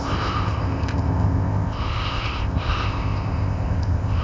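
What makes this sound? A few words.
breathing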